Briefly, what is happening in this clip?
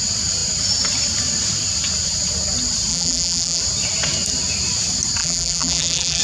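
Insects droning steadily at a high pitch in forest, over a low background rumble.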